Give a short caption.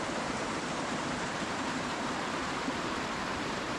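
Fast mountain burn rushing and splashing over boulders in small cascades: a loud, steady rush of water.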